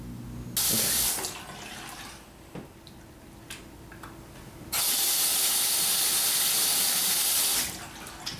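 Bathroom sink tap running twice as a child washes his hands: a short spurt of water about half a second in, then a steady stream for about three seconds past the middle as he rinses his hands under it.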